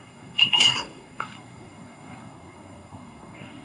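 A ceramic mug set down on a hard surface: two quick clinks about half a second in, the second the loudest and briefly ringing, then a lighter knock.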